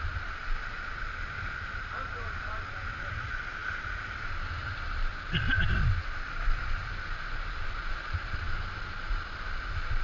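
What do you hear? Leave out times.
Steady rushing of a creek's whitewater rapids running at flood height, heard close up as an even hiss. Irregular low thumps on the camera microphone come and go.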